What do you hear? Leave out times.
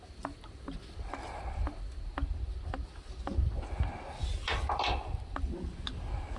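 Water sloshing and splashing around a man wading beside a boat, with scattered sharp clicks and knocks as a tow strap is handled against the boat's metal frame, over a low rumble.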